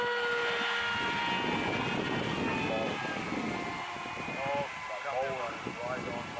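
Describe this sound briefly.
Electric motor and propeller of a radio-controlled foam airplane whining as it flies overhead.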